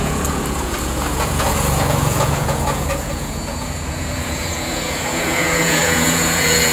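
Steady low engine hum with hiss from a running motor vehicle, growing a little louder near the end.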